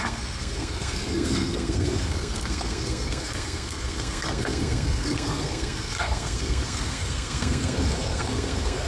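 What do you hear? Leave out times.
Chicken tocino sizzling in a frying pan, with metal tongs clicking and scraping against the pan as the pieces are stirred.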